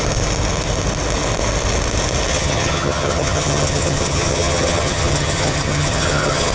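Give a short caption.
Stick-welding arc burning steadily as the electrode runs a cap bead across the top of a steel pipe: an even hiss with scattered crackles.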